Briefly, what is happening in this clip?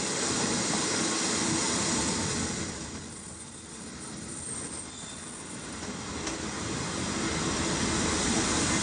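Old Japanese-built passenger coach rolling on the rails, its wheels clattering rhythmically over rail joints.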